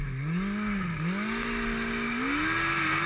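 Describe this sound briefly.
Turbocharged snowmobile engine revving up and down over and over as the sled is ridden.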